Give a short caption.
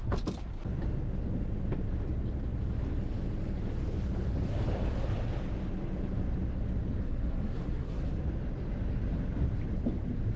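Steady rumble of wind buffeting the microphone on a small boat at sea, with a boat engine's hum running steadily underneath.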